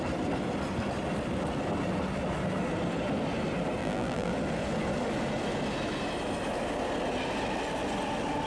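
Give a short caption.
Czechoslovak steam locomotive 464.202 pulling a passenger train away from a station, growing louder as it draws near.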